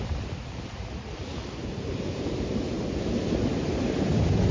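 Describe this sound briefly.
Ocean surf breaking and washing up a sandy beach, with wind buffeting the microphone.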